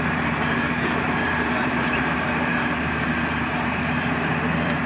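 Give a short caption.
Diesel engines of Hamm 311D single-drum vibratory rollers running steadily under load as they compact the road subgrade, the nearer machine a padfoot roller.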